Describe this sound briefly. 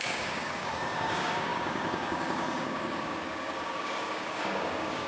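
Automatic conveyor-belt vacuum packing machine running: a steady mechanical noise with occasional sharp knocks and a few short bursts of hiss.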